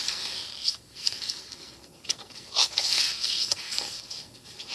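Paper pages of a handmade journal rustling and sliding as they are handled and turned over, with a few small clicks; the rustle is loudest about three seconds in.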